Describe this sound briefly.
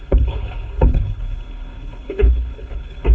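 Hands pressing and snapping plastic LEGO bricks together on a model carriage over a tabletop: dull rubbing and knocking against the table mixed with many small sharp clicks.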